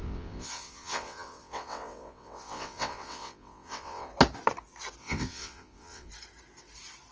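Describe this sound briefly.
A cardboard takeout box of takoyaki being opened by hand: paper flaps scraping and crinkling.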